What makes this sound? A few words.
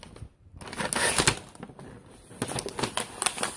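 packaging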